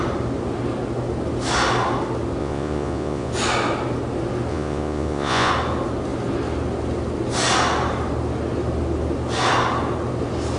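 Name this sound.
breathing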